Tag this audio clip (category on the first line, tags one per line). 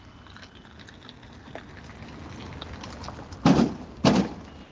Sound effects > Vehicles
car
clang
loose
metal
slow